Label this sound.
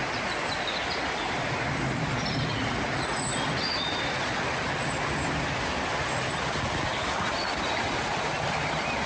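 outdoor ambience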